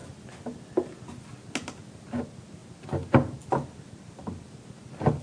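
Statue parts being handled, giving a string of light knocks and clicks, about nine of them at uneven intervals, the loudest a little past halfway.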